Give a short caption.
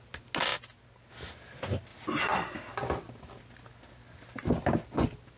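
Small metal parts handled on a wooden workbench.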